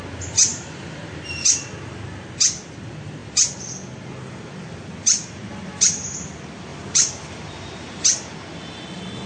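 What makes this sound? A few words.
bird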